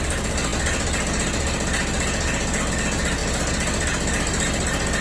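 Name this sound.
tractor engine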